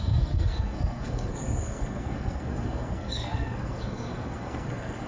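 Outdoor background of a steady low rumble with a few faint, short bird chirps. One chirp falls in pitch about three seconds in.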